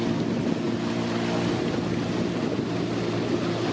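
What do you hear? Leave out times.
Motorboat engine running at a steady speed, with water rushing past the hull and wind on the microphone.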